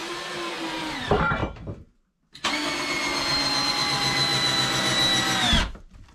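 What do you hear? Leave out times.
Cordless drill driving screws into rough-cut lumber. It gives two runs of motor whine: a short one that wavers in pitch as it ends.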